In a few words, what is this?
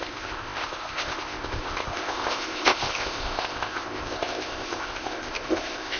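e-bike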